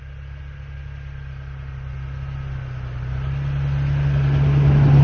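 A Toyota Tacoma pickup approaches on a snow-covered road, its engine hum and the rush of its tyres through the snow growing steadily louder as it nears.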